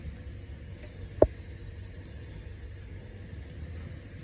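Kubota L2050 compact tractor's diesel engine idling with a steady low rumble. One sharp click about one and a half seconds in.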